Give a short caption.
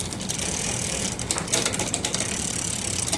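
Drivetrain of a 1987 Mongoose ATB turned by hand on the stand and shifted through its indexed gears: the chain runs over the cogs with a steady ticking, and the derailleur clicks it from gear to gear. This is a check of the shift indexing after the cables were stretched and adjusted, and the shifts land well.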